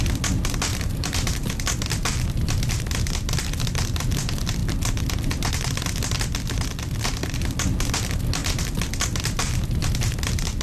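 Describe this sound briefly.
A fire crackling: a dense, steady run of small snaps and pops over a continuous hiss.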